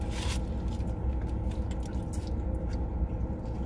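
Eating sounds: chewing and handling of fast food, with a brief rustle of a paper wrapper about half a second in. A steady low hum runs underneath.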